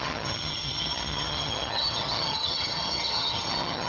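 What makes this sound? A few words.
tram wheels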